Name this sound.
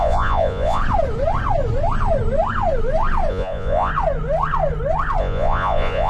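fire engine siren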